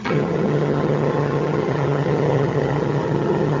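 Car engine running steadily while driving, heard from inside a Volkswagen Beetle; it comes in a moment after the start.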